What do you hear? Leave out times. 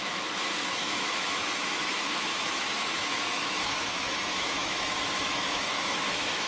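Large bandsaw mill running steadily, its blade ripping lengthwise through a teak beam with a continuous hiss of cutting over the machine's drone.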